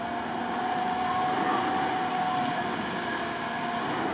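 UAZ-469 off-roader's engine running steadily under load as it crawls through a deep bog, its pitch wavering slightly.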